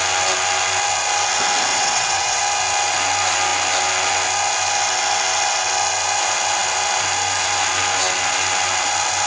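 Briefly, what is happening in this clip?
An electric chainsaw chain sharpener running with a steady motor whine as its grinding wheel grinds the tops of the chain's rakers (depth gauges) flat.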